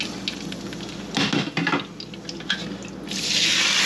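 Raw hand-cut potato fries and a metal deep-fryer basket being handled, with a few sharp knocks and clatters. About two and a half seconds in, the basket goes into the hot oil and a steady frying sizzle starts and builds.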